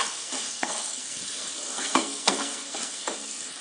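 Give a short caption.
Onion-tomato masala sizzling gently in a non-stick kadai while a utensil stirs the freshly added ground spices through it, with irregular scrapes and taps against the pan.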